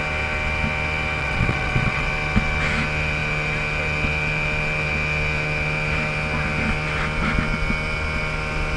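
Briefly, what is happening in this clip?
A steady hum made of several steady tones.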